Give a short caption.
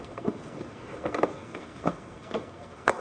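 Irregular plastic clicks and knocks as a Mercedes W203 C180 Kompressor's ribbed rubber air intake hose and plastic air duct are pushed and seated back onto the engine by hand.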